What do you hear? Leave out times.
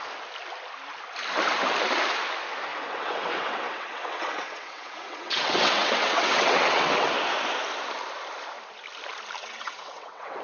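Small Baltic Sea waves breaking and washing up a pebbly beach.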